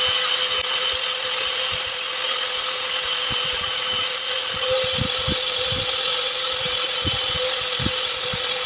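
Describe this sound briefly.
Small handheld narrow-belt sander running steadily with a constant hum and the hiss of grinding, its belt sanding the black micarta spacer on an elk antler knife handle.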